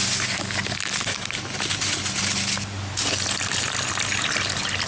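Water pouring into a plastic MRE beverage bag, with the thin plastic crinkling as it is held. The pour breaks off briefly about two and a half seconds in, then resumes.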